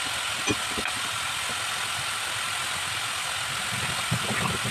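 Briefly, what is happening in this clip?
Potato strips deep-frying in sunflower oil: a steady faint sizzle with clusters of sharp pops and crackles several times.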